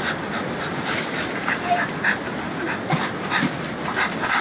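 A dog breathing hard and panting, faint, while it grips a rope in its teeth, with a few short irregular scuffs.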